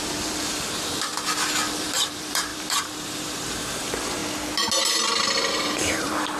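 A spoon stirring sauce in a pan, with sharp clinks and scrapes against the pan, a few between one and three seconds in and a dense cluster around five seconds in, over a steady hiss from the hot pan.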